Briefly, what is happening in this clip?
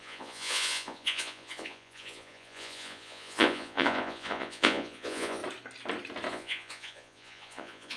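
Eating sounds: chewing and fingers mixing rice and curry on steel plates, with scattered small clicks and taps, over a low steady hum.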